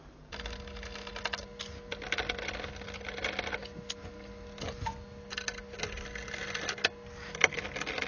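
Hand tools working on a scanner's metal roller assembly: irregular small metal clicks, taps and scraping as a screwdriver and then side cutters are used on the parts. The clicks grow sharper and more frequent near the end. From about half a second in, a faint steady hum runs underneath.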